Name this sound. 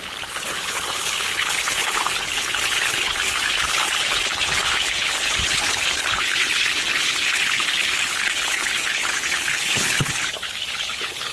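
deep frying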